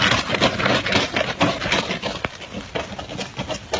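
Light, quick footsteps of a small child running on a dirt road, an irregular patter that grows fainter.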